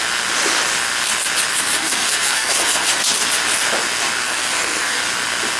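Steady hiss from an old camcorder recording. About a second in, a quick run of faint soft ticks and rustles starts as a toddler handles cloth at a wicker basket, and it dies away after about three and a half seconds.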